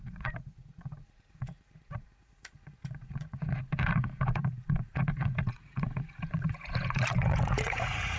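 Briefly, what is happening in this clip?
Knocks and thumps of a handheld action camera being moved around on a fishing boat.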